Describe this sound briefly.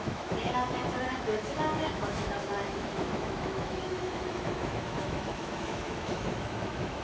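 JR East E233-series electric commuter train pulling into the platform and running close past, slowing as it arrives.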